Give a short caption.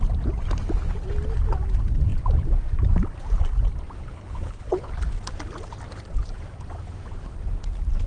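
Wind buffeting the microphone in a gusty low rumble, with faint scattered clicks and rubbing as a spinning reel is cranked to bring in a hooked trout.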